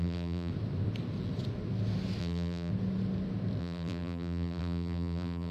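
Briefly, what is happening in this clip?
Indoor room ambience.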